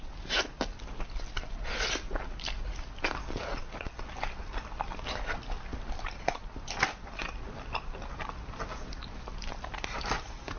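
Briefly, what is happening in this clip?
Close-miked eating of a spicy roast chicken: biting and wet chewing of the meat and skin, with tearing as pieces are pulled off the bird. An irregular run of crisp clicks and crackles, busiest in a few spells.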